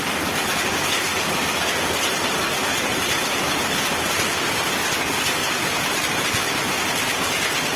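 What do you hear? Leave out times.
Power looms with jacquard heads running together, a loud, steady clatter of many fast strokes that blend into one continuous noise.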